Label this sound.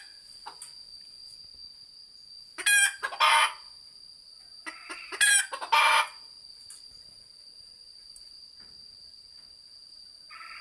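junglefowl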